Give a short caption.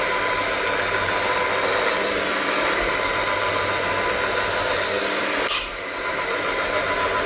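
Electric hand mixer running steadily, its beaters whirring through a thick batter in a stainless steel bowl.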